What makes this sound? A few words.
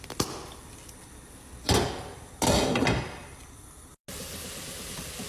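salt grinder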